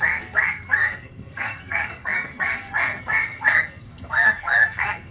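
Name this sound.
squeaky toy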